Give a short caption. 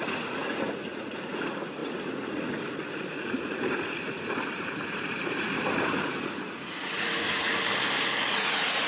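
Volkswagen T6 van driving on a muddy track, engine and tyres running.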